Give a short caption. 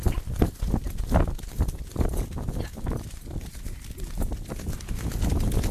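Horse hooves striking a dirt and grass trail in a fast, continuous run of thuds, mixed with the knocking and rubbing of a camera jolted by the moving horse.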